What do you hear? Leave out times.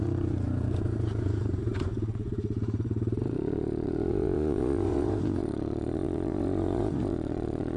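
Taotao DB17 125cc pit bike's single-cylinder four-stroke engine running under way.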